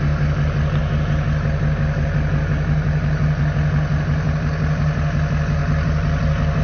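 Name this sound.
diesel engine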